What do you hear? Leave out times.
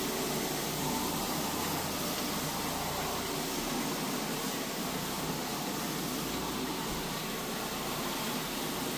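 175 rpm rotary floor machine running steadily, its motor whirring and its spinning pad scrubbing carpet during an encapsulation clean.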